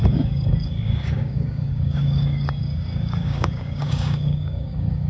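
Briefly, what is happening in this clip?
Outdoor ambience: a steady low rumble with a thin, steady insect trill above it and a few faint scattered clicks.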